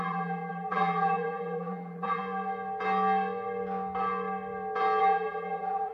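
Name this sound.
bell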